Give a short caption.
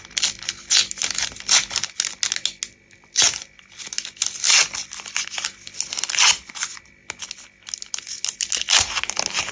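Foil trading-card booster pack being torn open, the wrapper crinkling in a run of sharp crackles.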